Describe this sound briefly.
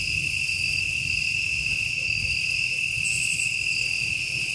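Steady outdoor chorus of crickets and other insects trilling.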